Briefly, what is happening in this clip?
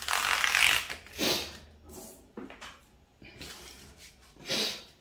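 Red paper mailer envelope being torn open by hand along its tear strip: tearing and crinkling paper in several short bursts.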